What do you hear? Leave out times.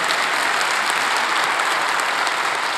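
Congregation applauding.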